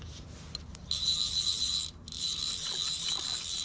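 Fly reel's click-and-pawl drag buzzing in spurts of about a second with short breaks, while a hooked trout is being played.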